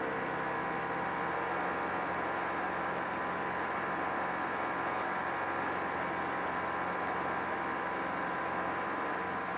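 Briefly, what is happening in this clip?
1969 Polaris Mustang snowmobile's 372 cc JLO two-stroke engine running under way, its pitch wavering up and down with the throttle.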